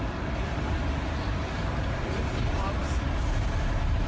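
Steady low engine and road rumble inside a London double-decker bus as it drives along, growing a little louder toward the end.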